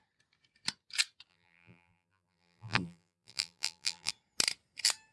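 Hand crimping pliers clicking as they press a cable shoe onto a wire end: a couple of clicks about half a second in, then a quick run of about eight sharp clicks from about two and a half seconds in.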